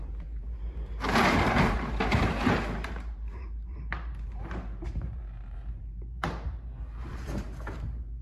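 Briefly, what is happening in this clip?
A brown paper shopping bag rustling and crinkling in irregular bursts as a cat moves around in it.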